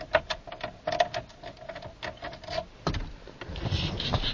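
Irregular clicks, knocks and rustling of a camera being handled, over a faint steady tone that comes and goes for the first three seconds.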